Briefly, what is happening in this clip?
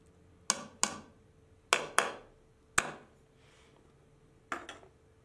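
Metal spoon knocking and clinking against a stainless steel cooking pot.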